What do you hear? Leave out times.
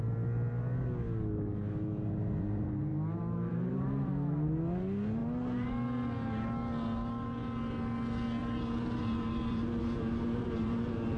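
Snowmobile engine heard close up from the rider's seat.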